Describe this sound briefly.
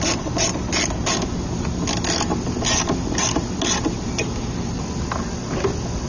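Socket ratchet clicking in short bursts on the bolt of a mower blade as the bolt is tightened.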